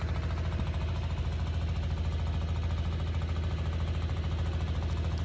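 An engine running steadily: a loud, even low hum with fast, regular pulsing.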